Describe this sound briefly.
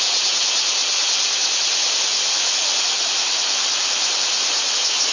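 A loud chorus of cicadas singing in the trees, a dense high buzzing drone.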